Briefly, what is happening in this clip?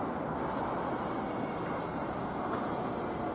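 A steam locomotive working with rhythmic chuffs.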